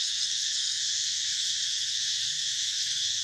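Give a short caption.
Dense chorus of insects buzzing in a steady, high-pitched drone that never changes.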